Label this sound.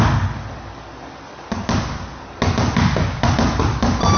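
boxing gloves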